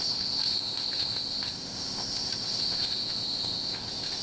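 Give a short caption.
Crickets chirping in a steady, high, slightly pulsing trill.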